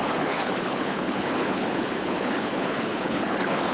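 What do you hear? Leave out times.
Rushing, churning water of a fast-running canal current, with wind buffeting the microphone; the noise swells and eases several times.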